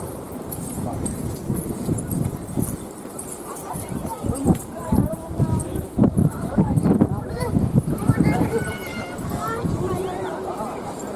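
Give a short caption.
People's voices talking and calling over irregular knocks and footsteps on a stone platform.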